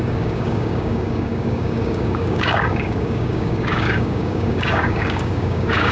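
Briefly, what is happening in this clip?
Underwater ambience.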